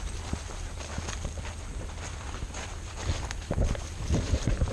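Footsteps walking on a mowed grass path over a steady low rumble. The steps become heavier and more frequent in the last two seconds.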